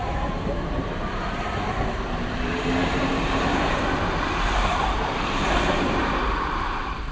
frueher morgen, verkehr und passanten am bahnübergang, einfahrt der bahn, schliessen der schranke, vorbeifahrt bahn, öffnen der schranke, abfliessen des wartenden verkehrs, schulkinder
soundmap nrw - social ambiences - sound in public spaces - in & outdoor nearfield recordings